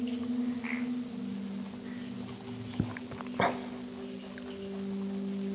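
Night insects, most likely crickets, keep up a steady high-pitched chirr. A low steady hum sits underneath. Two sharp clicks come about half a second apart near the middle and are the loudest sounds.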